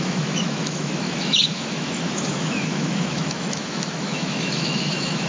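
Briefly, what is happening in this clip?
Steady rain falling on leaves.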